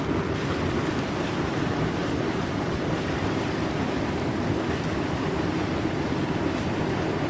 Soundscapes > Nature
Ambiance Hot Spring Furnas Caldeiras Loop Stereo 01
Hot Spring - Close/Medium Recording - Loop Recorded at Furnas (Caldeiras), São Miguel. Gear: Sony PCM D100.
bubblingwater, bubbling, hissing, caldeiras, environmental, azores, fieldrecording, vapor, thermal, furnas, saomiguel, nature, hotsteam, portugal, relaxation, boiling, hotspring, loop, water, natural, geothermal, stereo, soundscape, ambience, steam, outdoor